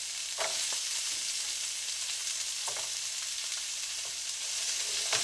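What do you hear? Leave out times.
Chopped celery, carrot and onion sizzling steadily in hot oil in a skillet as they are seared.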